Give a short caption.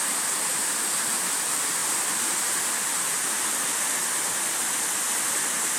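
Water pouring over a dam spillway and churning into whitewater below, a steady, unbroken rush.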